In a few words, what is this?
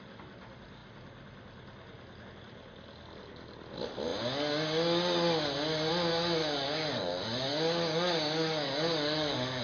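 chainsaw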